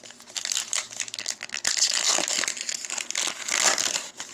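A trading card pack's wrapper crinkling and crackling as it is torn open by hand, in uneven bursts, with the loudest crackles about two seconds in and again near the end.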